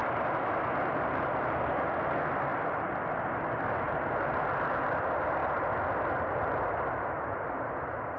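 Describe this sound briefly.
Widebody twin-engine jet airliner's engines at takeoff power.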